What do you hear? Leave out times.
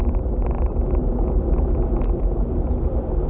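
Wind rushing over the handlebar camera's microphone, with steady road rumble, as a road bike rides along a motorway shoulder.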